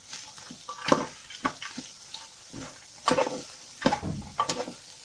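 A utensil scraping and knocking against a pan in irregular strokes as fried rice with vegetables is stirred, over a faint sizzle of frying.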